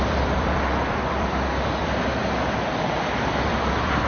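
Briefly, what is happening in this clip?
Steady traffic noise of trucks and cars passing on a multi-lane highway.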